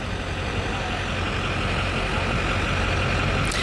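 Outdoor background of distant vehicle traffic: a steady low rumble that slowly grows louder, with a brief hiss just before the end.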